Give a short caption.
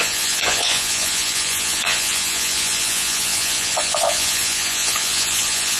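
Chopped onion and garlic sizzling steadily in oil in a pot, while a wooden spoon stirs and knocks sharply against the pan a few times as diced carrots are added.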